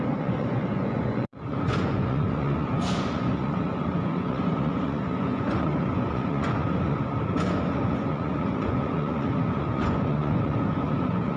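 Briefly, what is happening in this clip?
Container crane machinery running during cargo handling: a steady hum with a high whine over it, and a few sharp metallic knocks.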